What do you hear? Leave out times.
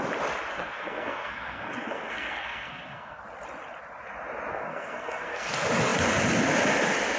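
Small sea waves breaking and washing up a pebble beach, in several surges that rise and fall.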